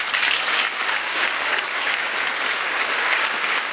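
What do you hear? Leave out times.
Crowd applauding.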